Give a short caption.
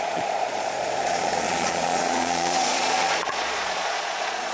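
Electric freight train running away from the listener in heavy rain.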